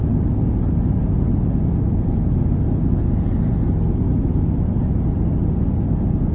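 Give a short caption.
Steady low rumble of an Airbus A350-900 cabin in the climb after takeoff: engine and airflow noise heard inside the cabin at a window seat.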